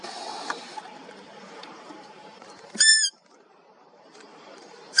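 Two short, high whistled fiep calls of the roe deer kind, about two seconds apart, each bending down in pitch at its end. This is the doe's contact call, used in the rut to draw a roebuck in.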